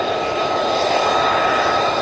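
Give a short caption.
F-35A Lightning II's Pratt & Whitney F135 turbofan at taxi power: a steady high whine over a rushing hiss.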